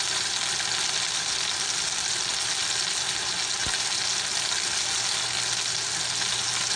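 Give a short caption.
Ground-pork burger patties sizzling steadily as they fry in fat in a skillet.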